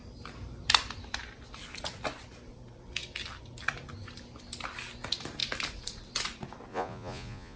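A cat pawing at and playing with a toy on a wooden floor: irregular sharp taps, scratches and crinkly clicks, the loudest about half a second in.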